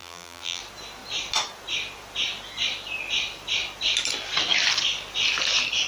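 A bird chirps over and over, about two to three short calls a second, with a single sharp click about one and a half seconds in. From about three and a half seconds in, a crackly rustle takes over as a hand squeezes and mixes grated coconut in a clay pot.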